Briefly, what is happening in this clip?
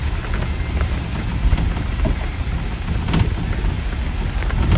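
Steady low rumble of a city bus riding on a wet road, heard from inside the bus, with tyre hiss from the rain-soaked pavement.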